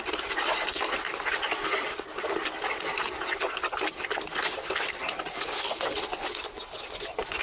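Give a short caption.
Close-miked eating sounds of several people chewing steak and stretchy cheese: a continuous run of wet clicks and lip smacks.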